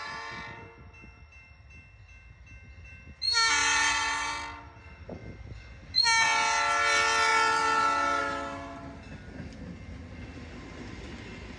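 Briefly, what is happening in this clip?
EMD SD40-2 diesel locomotive's multi-chime horn sounding the grade-crossing signal: two long blasts, a short one and a final long one, over the steady ringing of the crossing bell.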